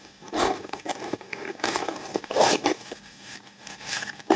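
Small cardboard packaging rustling and scraping in irregular spells as a nail polish bottle is worked out of its box, with one sharp knock near the end.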